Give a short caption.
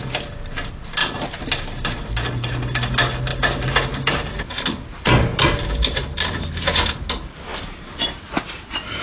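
Metal clicks and knocks of a wrench tightening the three top-mount nuts of a new front coilover strut on a Toyota Land Cruiser Prado 120.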